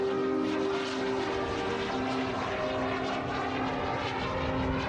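Jet sailplane in flight overhead, its small jet engine running as a steady rush of noise with held tones.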